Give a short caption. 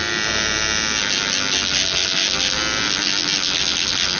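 MicroPen electric microneedling pen buzzing steadily as it is worked over the skin, its level rising and falling as it is moved and pressed.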